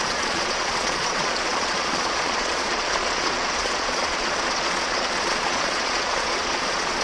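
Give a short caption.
Small rocky brook running over a riffle: a steady rush of water with no breaks.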